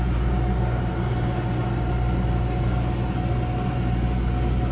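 Steady low hum of room noise with a faint higher tone held over it, unchanging throughout.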